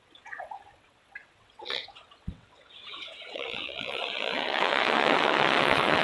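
Seawater washing against shore rocks: quiet small trickles at first, then a wave surge that swells up over the second half and eases near the end. A single soft knock comes just before the surge.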